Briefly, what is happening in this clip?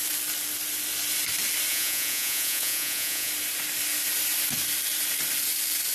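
Seasoned sheepshead fillets sizzling steadily in hot olive oil in a nonstick skillet, with a few sharp clicks of metal tongs against the pan as the fillets are turned.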